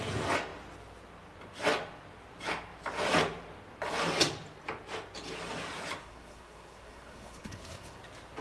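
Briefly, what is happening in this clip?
Drywall panels being handled against a wooden frame: scraping and knocking.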